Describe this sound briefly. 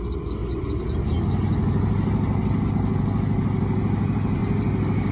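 Supercharged Ford SVT Lightning V8 pickup and a rival car launching in a drag race, their engines revving up through several gear changes.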